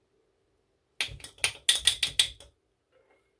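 A spoon clinking against a glass mason jar as sweetened condensed milk is spooned into iced coffee: a quick run of about eight sharp clicks over a second and a half, starting about halfway through.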